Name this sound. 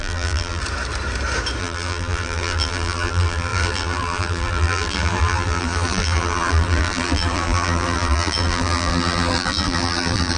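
train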